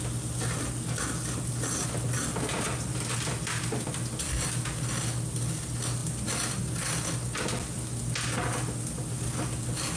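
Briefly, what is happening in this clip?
A metal fork scraping strands of cooked spaghetti squash from its halves, in repeated light scrapes and clicks.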